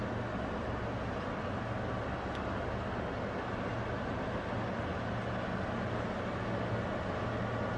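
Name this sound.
barge engine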